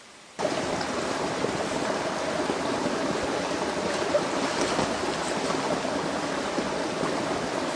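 Small forest stream babbling and trickling steadily. It cuts in suddenly about half a second in, after faint hiss.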